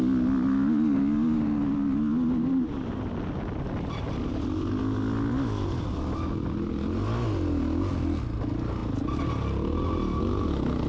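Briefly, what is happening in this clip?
Enduro motorcycle engine revving up and down again and again.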